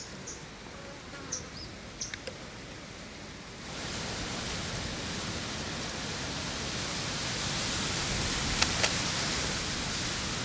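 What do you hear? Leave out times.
A few short, faint high chirps over quiet outdoor ambience.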